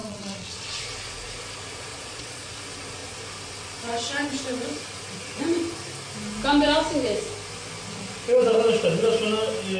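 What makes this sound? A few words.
water tap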